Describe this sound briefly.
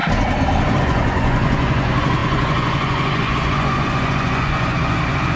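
2014 Yamaha YZF-R1 Crossplane's inline-four engine firing up and settling into a steady idle.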